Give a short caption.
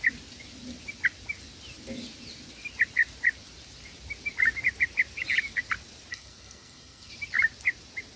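Bulbul chirping at the nest.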